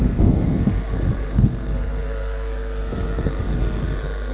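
Gusty rumble of wind on the microphone for the first second or two, then a steady electrical hum made of several level tones that carries on unchanged.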